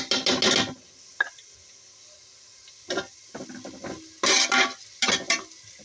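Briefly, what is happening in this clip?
A slotted spatula scraping and clanking against a large metal pot as it stirs frying onions and garlic, in several short bursts of strokes with pauses between.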